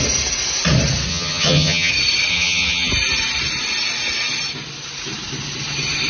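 Three sharp hammer knocks on metal, roughly three-quarters of a second apart, each with a short ring. Then a steady high-pitched hiss that breaks off for about a second near the end.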